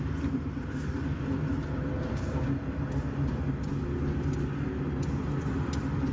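GE AC44i diesel-electric locomotives pulling a departing freight train and passing close by, their engines running with a loud, steady low drone. Sharp clicks come at irregular intervals over the drone.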